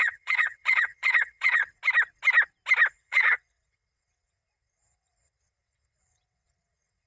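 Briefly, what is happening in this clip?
Grey francolin calling.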